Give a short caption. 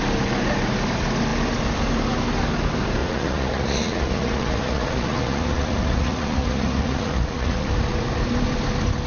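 Linde forklift's engine running steadily at low revs while the truck manoeuvres slowly.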